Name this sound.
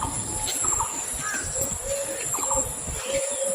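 bird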